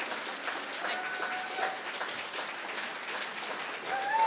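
Audience applauding, with short voices calling out over the clapping about a second in and again near the end.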